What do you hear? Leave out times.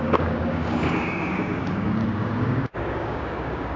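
Steady background hum of road traffic from the road bridges and highway by the river.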